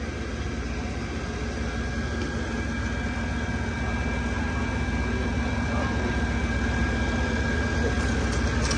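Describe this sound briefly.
Fire apparatus diesel engines running steadily with a low drone and a faint steady high whine on top, growing gradually louder; an aerial ladder truck keeps its engine running to power the raised ladder.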